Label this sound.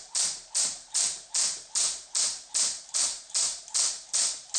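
jump rope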